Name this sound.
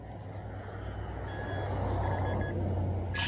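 pinpointer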